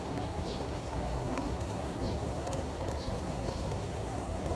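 Rain falling steadily on a puddle and wet pavement: an even hiss with many sharp drop ticks, and short high chirps every half second or so.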